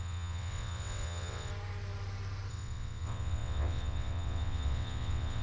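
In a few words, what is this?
truck engine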